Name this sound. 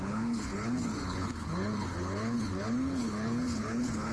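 snowmobile engine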